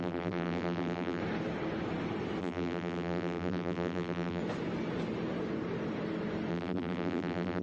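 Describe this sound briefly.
Soap-making machinery running (roll mill and screw plodder): a steady mechanical drone with a constant low hum.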